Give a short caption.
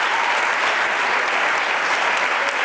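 Audience applauding steadily in a hall.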